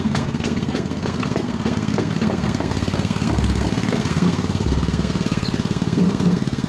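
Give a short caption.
Small engines of miniature parade cars running as they drive past.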